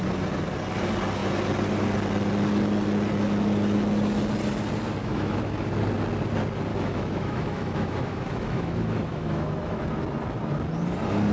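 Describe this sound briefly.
GMC Syclone's turbocharged 4.3-litre V6 heard from inside the cab at speed on a race track, its note mostly steady with a few brief rises and drops in pitch, over steady road and wind noise.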